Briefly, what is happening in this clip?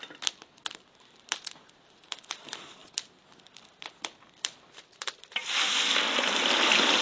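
Lamb frying in hot fat in a cast-iron kazan. Sharp crackles and pops come first.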